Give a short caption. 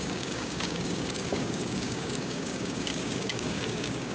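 Gas grill burning hot, with a steady sizzle and crackle of fat on the grates and a few light clicks. The owner says the grill's temperature is out of control despite the lowest setting.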